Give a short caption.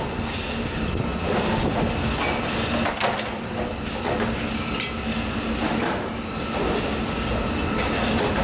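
Mechanical punch press in a sheet-metal stamping workshop, running with a steady hum and clatter.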